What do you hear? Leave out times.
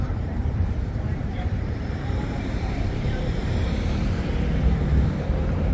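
Road traffic on a city street, cars passing in a steady low rumble, with indistinct voices of people nearby.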